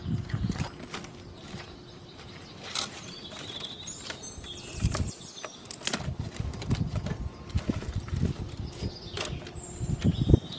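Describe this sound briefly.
Dry branches and twigs being handled and broken by hand: rustling and scraping of brittle wood with many sharp snapping cracks. Birds chirp in the background.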